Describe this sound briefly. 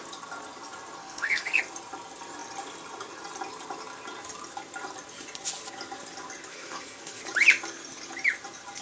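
Gosling peeping now and then: short rising peeps, some in pairs, over the sound of water in a bathtub with small splashes and drips.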